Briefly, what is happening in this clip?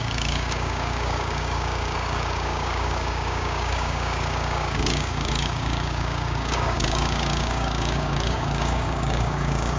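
Small engine of a two-wheel walking tractor running steadily under way while it tows a spreader over tilled soil.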